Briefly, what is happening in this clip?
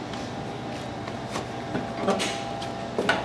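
Kitchen work clatter: irregular knocks and clicks of utensils and equipment being handled, over a steady low machine hum.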